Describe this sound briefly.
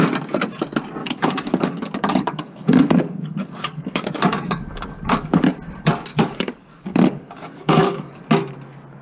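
Irregular clanks, clicks and rattles of metal parts and hand tools as a scrap electric stove is taken apart.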